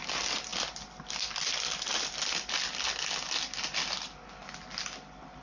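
Small clear plastic packaging bag crinkling as it is handled in the fingers: a run of quick crackles that stops about a second before the end.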